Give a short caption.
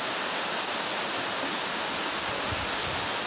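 Steady rain falling and pattering on surfaces, an even dense hiss.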